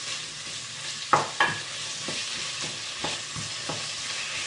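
Pork and pork belly pieces sizzling in oil in a pot while a wooden spoon stirs them, knocking and scraping against the pot. There are two louder knocks about one and a half seconds in, then lighter ones about every half second.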